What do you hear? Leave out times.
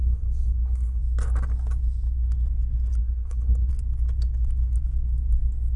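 Light clicks and rattles of small metal parts as a laptop motherboard is unscrewed and lifted out of its chassis, over a steady low hum.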